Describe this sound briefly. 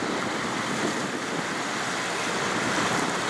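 Steady rush of water from a passing bulk carrier's bow wave and wash along its hull, with wind noise on the microphone.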